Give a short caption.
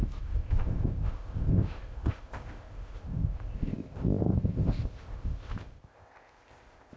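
Loud, gusty wind noise on the microphone, rising and falling.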